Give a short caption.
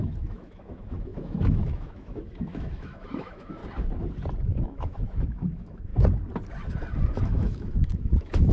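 Wind buffeting the microphone over water lapping and slapping against the side of a small boat, with a few sharp knocks against the hull.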